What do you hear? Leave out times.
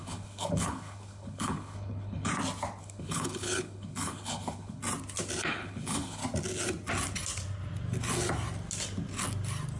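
Kitchen utensil working food on a wooden surface: a string of irregular knocks with rasping and scraping between them, over a steady low hum.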